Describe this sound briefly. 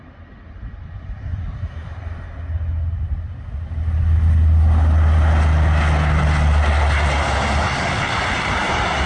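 Lockheed C-130 Hercules four-engine turboprop landing.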